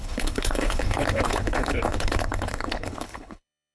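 A group of people clapping in applause, fading near the end and then cutting off suddenly.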